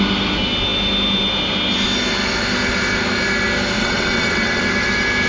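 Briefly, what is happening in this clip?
Stationary woodworking power tool running steadily while a small wooden block is held against it.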